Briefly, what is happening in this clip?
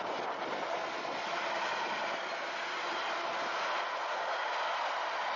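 Container wagons of an intermodal freight train passing close by at speed: a steady, loud rush and clatter of steel wheels on the rails.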